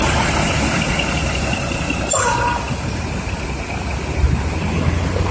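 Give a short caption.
Coach bus pulling away and driving off: a steady low engine rumble.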